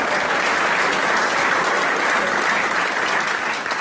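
Studio audience applauding steadily, the clapping thinning and fading near the end.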